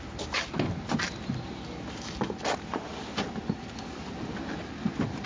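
Driver's door of a panel van being opened and someone climbing into the seat: a series of clicks and knocks, ending in the loudest thump near the end as the door is shut.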